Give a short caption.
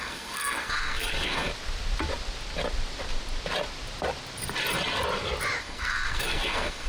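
Wooden spatula scraping and knocking against the inside of a clay pot while dry-roasting grated coconut.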